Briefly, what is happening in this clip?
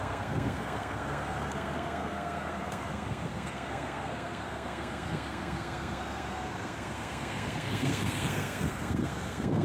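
Ford 3610 tractor's three-cylinder diesel engine running steadily under load as it pulls a heavily loaded sugarcane trolley away along the road.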